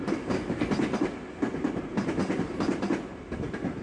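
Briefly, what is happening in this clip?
DE10 diesel-hydraulic locomotive passing with a steady engine hum.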